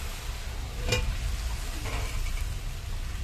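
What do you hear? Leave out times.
Spice paste frying in hot oil in an iron kadai, sizzling and swelling louder in several stretches.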